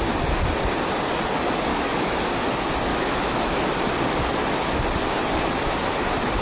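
Shallow stream running over a stony bed: a steady rushing of water.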